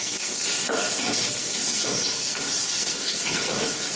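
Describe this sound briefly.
A few faint clicks and knocks of puzzle pieces against a toy clock shape-sorter puzzle and the high-chair tray, over quiet room tone.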